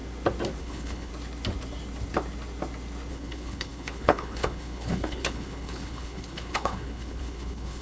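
Stubby hand screwdriver turning a set screw through a drawer front into a cabinet handle: faint, irregular clicks, about one or two a second.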